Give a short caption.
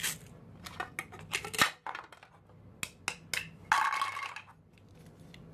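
Plastic toy food being cut apart with a plastic knife: repeated scratchy ripping bursts as the velcro joins between the halves are pulled open, between clacks and knocks of the plastic pieces.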